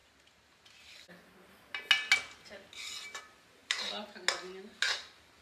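Metal spoon scraping and knocking against a metal kadai as a thick, crumbly mixture is stirred and pressed. The scrapes and clanks start about two seconds in and come in a quick irregular run.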